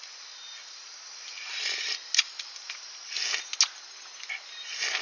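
Insects buzzing steadily at a high pitch, with several brief noises from something being handled, about a second apart.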